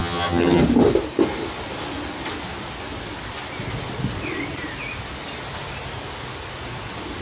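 Craft materials handled on a wooden table: a brief clatter with a couple of knocks about half a second in as a glue stick is set down and a glass jar picked up, then faint handling of the paper wing being pressed onto the jar.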